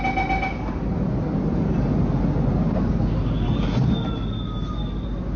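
Door-closing warning beeps of a C151C metro train, stopping about a second in. Then the sliding doors shut with one sharp thud about four seconds in, over the steady hum of the stationary train.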